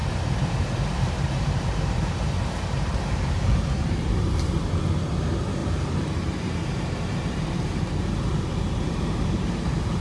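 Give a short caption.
Car running and moving along the road, heard from inside the cabin: a steady low rumble of engine and tyres.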